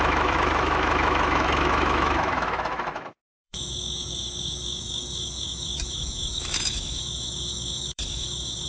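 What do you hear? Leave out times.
Miniature toy tractor's small motor running with a dense, rattling chug as it drives along, towing a water-tanker trailer. It is heard in two long stretches broken by abrupt cuts, with a high, shrill buzz filling the gaps between them.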